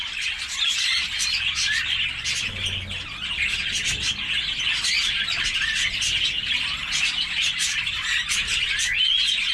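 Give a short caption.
A large flock of budgerigars chattering and warbling without a break, many short rising chirps overlapping.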